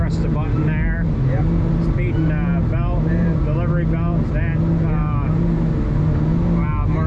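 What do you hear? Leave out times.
Tractor engine running steadily under load while it drives a sand bedder, heard from inside the cab.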